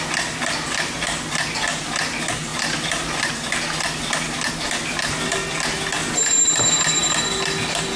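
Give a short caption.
Junghans antique mantel clock's movement ticking steadily and evenly.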